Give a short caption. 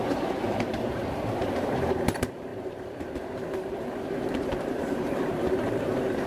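Model Alishan steam train running along its track, heard from on board: a steady rumble and clatter of wheels on the rails with a constant hum.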